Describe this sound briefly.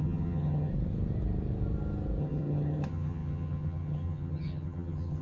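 Low, steady rumbling background noise with no clear single source.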